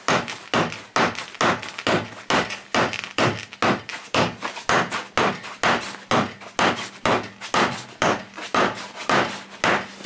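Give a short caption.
Repeated hammer blows on an antique hammer head, driving it onto a new cherrywood handle.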